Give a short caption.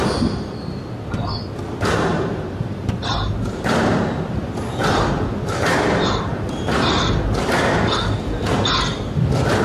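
Squash rally.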